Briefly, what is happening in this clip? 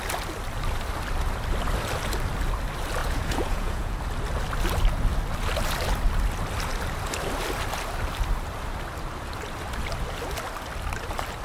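Oil pastel sticks scratching and rubbing across paper in many short, uneven strokes.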